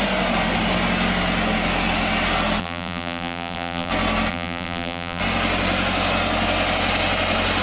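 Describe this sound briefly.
Massey Ferguson tractor's diesel engine running steadily while pulling a heavily loaded soil trolley.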